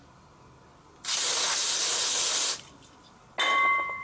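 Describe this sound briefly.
Nippers snipping and prying the glued plastic drain-hose end off a washing machine's drain outlet: a run of sharp, irregular clicks and snaps.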